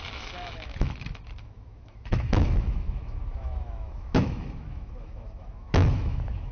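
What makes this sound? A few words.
fireworks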